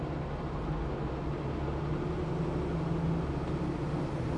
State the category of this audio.
Soundscapes > Urban